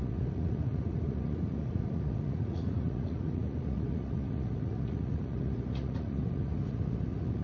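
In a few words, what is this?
airplane cabin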